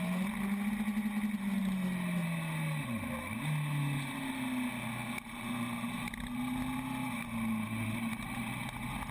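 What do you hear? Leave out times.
Honda four-cylinder sportbike engine on the overrun.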